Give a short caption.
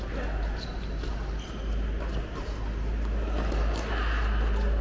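Tennis balls struck by rackets during doubles rallies, sharp single hits with gaps between them, mixed with people's voices calling out on court.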